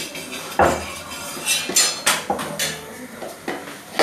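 Kitchen clatter: a string of uneven knocks and clinks, about six in four seconds, the first the loudest, as a small child handles a wooden rolling pin and utensils on a stone rolling board while rolling out roti.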